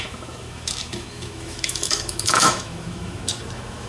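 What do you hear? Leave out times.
Scattered small clicks and taps of hard plastic and small metal parts being worked by hand into a 12-volt power-cord plug.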